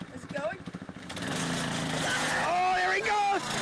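Small go-kart engine running and speeding up as the kart pulls away across grass, getting louder about one and a half seconds in. A person shouts a long "ah" near the end.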